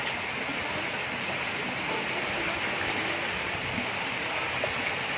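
Steady rushing hiss of water, even and unbroken.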